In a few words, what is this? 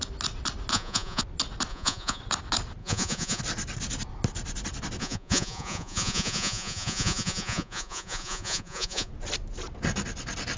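pencil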